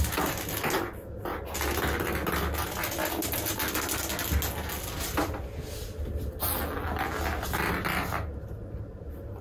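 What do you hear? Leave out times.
Kittens scampering and playing on a tiled floor: irregular clicks and scuffles of paws and claws on tile.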